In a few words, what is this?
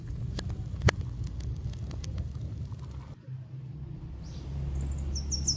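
water pouring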